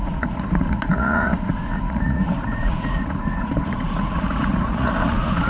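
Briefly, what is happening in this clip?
Steady rush of air over a hang glider in strong, gusty flight, with frequent short knocks and flutter from the sail and frame.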